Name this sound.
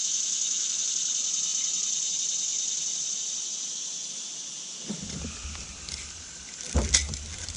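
animal chorus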